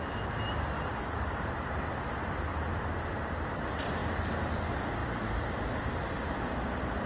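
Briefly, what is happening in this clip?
Steady vehicle noise, a continuous rumble and hiss with no single event standing out.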